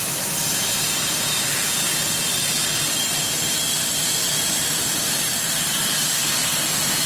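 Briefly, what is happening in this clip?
Several US Navy F/A-18 Hornet jets taxiing past, their twin turbofan engines whining steadily at taxi power.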